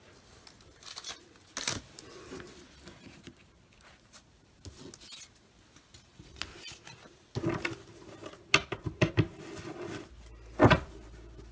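Trading cards and foil wax packs being handled: faint scattered rustles and taps, busiest toward the end with one louder tap. A faint low hum comes in near the end.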